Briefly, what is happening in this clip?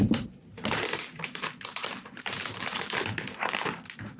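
Close-up crinkling and rustling of a blue transparent plastic sheet and paper being handled and pressed onto a journal page.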